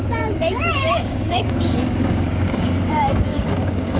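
Small open cart being driven along a dirt track: a steady low drone from its motor and the ride, with children's voices over it in the first couple of seconds.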